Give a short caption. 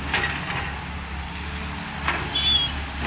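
CAT tracked excavator's diesel engine running steadily while its bucket scrapes and pushes loose gravel.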